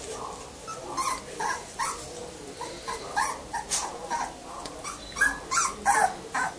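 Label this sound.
puppy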